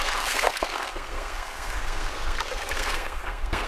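Water lapping and splashing against a moving boat's hull in small irregular splashes, over a low steady rumble.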